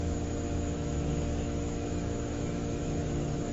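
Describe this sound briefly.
Steady low hum with a faint thin high whine above it: room tone with no distinct event.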